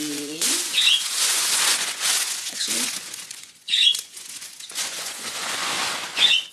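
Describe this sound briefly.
Tissue paper rustling and crinkling as sheets are pulled apart, shaken out and stuffed into a paper gift bag. It comes in long bursts with a few brief pauses.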